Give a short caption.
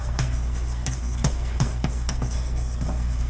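Chalk writing on a blackboard.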